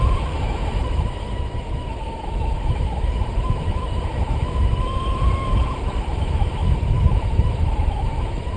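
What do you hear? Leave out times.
Wind rushing over the microphone in flight. Over it, a paragliding variometer gives one continuous tone that drifts slowly up and down in pitch as it tracks the rise and sink of the air.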